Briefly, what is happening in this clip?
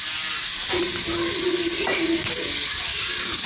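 Onions, tomatoes and ground spices sizzling as they fry in oil in a sauté pan, with a wooden spatula scraping and stirring through the mix.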